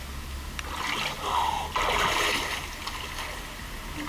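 Splashing of a person wading through shallow water in waders, loudest about two seconds in, over a steady low rumble.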